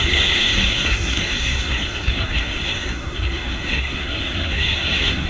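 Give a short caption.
Motorbike riding along a mountain road, heard from a camera on the bike.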